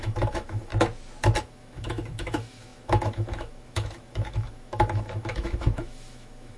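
Typing on a computer keyboard: irregular runs of keystrokes with short pauses, thinning out near the end.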